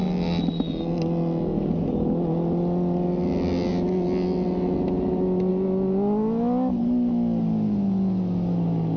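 Motorcycle engine running under way, heard from the rider's seat. Its pitch climbs steadily for several seconds as the bike accelerates, drops sharply at a gear change about six and a half seconds in, then falls as the throttle eases.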